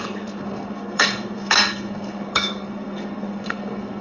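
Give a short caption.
Metal spoon and fork clinking and scraping on a plate of fried rice while eating: about a dozen sharp, irregularly spaced clinks over a steady low hum.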